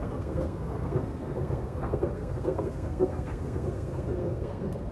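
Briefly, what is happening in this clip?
Steady low mechanical rumble of an underground MRT station.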